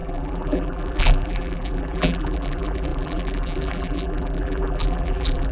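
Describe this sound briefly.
A few sharp clicks from a computer keyboard and mouse at a desk.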